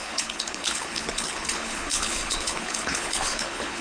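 Close-miked eating sounds: chewing and wet mouth clicks as pizza is pulled from the box and bitten into, with many small scattered clicks and ticks throughout.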